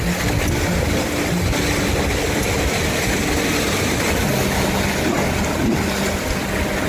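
Sea waves washing against shoreline rocks, with wind on the microphone and a faint steady low hum underneath. A brief sharp sound comes right at the start.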